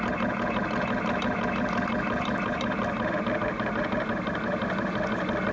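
CNC Shark Pro Plus router's stepper motors driving a touch probe slowly across a medal during a 3D scan: a steady mechanical hum with scattered faint clicks.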